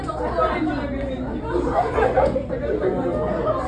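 Group chatter: many students talking over one another in a classroom, with no single voice standing out.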